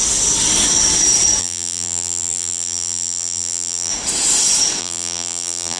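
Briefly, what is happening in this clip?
An electric commuter train runs into the station, its wheels squealing in thin high tones over the rumble.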